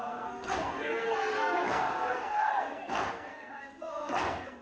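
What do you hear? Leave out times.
A crowd of men chanting a noha together.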